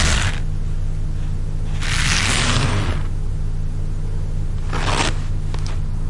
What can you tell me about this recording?
FX Hoodie Zipper LR
Zipper on a hood, up and down...
effects, recording, sounds